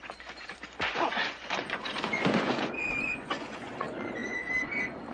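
A scuffle on rocky ground: irregular thuds, scraping and feet on gravel, with a few brief high-pitched tones.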